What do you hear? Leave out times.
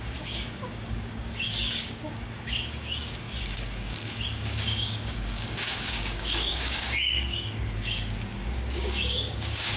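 Chickens (buff Orpington and Wyandotte hens) scratching and pecking in a pile of dry leaves, making an irregular crunching rustle of the leaves. A few short high chirps come through now and then.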